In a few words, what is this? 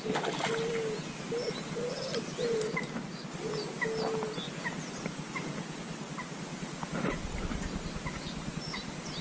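pigeon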